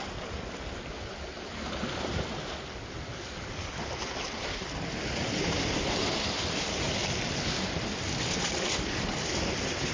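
Sea waves washing against shoreline rocks, with wind buffeting the microphone as a low rumble.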